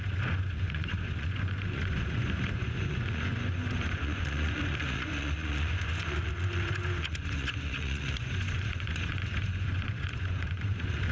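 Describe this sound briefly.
Onboard sound of a racing pickup truck's engine running hard through the laps, its pitch rising and falling between straights and corners, under a steady rush of wind and tyre noise.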